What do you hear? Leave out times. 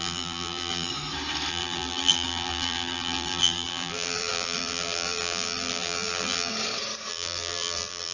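Clicks and taps of hands handling an all-metal RC vintage car model.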